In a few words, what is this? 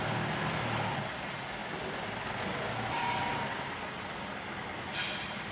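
road traffic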